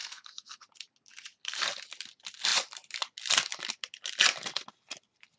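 Plastic wrapping on a trading-card pack being slit and torn open by hand, crinkling in a quick run of short crackles, thickest from about one and a half to four and a half seconds in.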